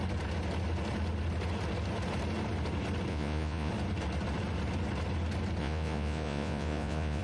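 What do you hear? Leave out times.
Thunder Gull JT2 ultralight's liquid-cooled engine running steadily on a ground run.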